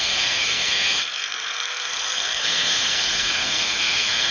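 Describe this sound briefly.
Angle grinder with a cut-off disc cutting through a steel pedal bracket clamped in a vise, giving a loud, steady, high-pitched whine.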